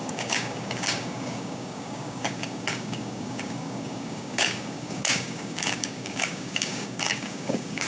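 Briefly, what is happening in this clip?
Rubik's Cube being turned by hand: quiet, irregular plastic clicks as its layers are rotated.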